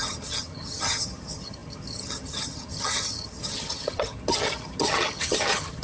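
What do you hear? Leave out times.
Hands rubbing and crumbling damp fermented maize flour in a metal basin: a soft, repeated rasping rustle.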